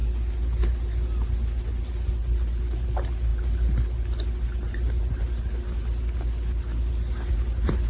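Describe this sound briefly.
American shorthair tabby cat grooming himself, licking his fur and front paw: soft licking clicks now and then over a steady low rumble.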